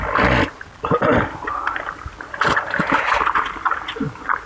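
Wet mesh fishing net being hauled and bunched up by hand, with sloshing and dripping water and irregular rustles and clicks. Brief snatches of voices come in between.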